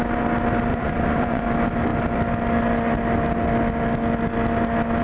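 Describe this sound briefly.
Honda CB600F Hornet's inline-four engine running at a steady highway cruise, its pitch holding nearly constant, under a constant rush of wind and road noise.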